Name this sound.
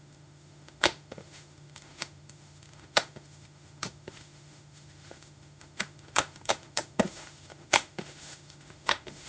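slime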